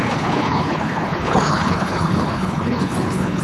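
Steady low engine hum over an even outdoor background noise.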